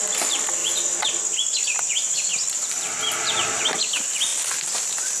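Forest ambience: a steady high insect drone with a bird's quick, repeated chirps, and a few sharp clicks and rustles from people working close by.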